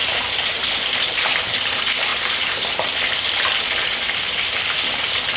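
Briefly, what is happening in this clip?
Whole fish deep-frying in hot oil in a stainless steel wok: a steady sizzling hiss with scattered small crackles.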